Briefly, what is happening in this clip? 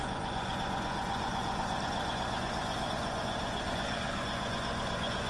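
Caterpillar D9N bulldozer's Cat 3408 V8 diesel engine idling steadily.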